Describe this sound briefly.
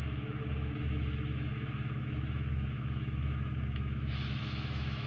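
A steady low hum, like a motor or electrical hum, unchanging throughout.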